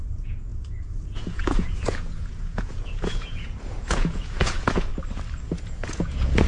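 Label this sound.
footsteps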